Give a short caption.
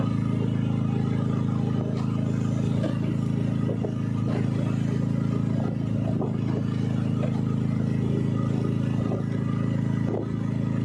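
Engine on a fishing boat running steadily at constant speed: a loud, even, low drone, with a few faint knocks over it.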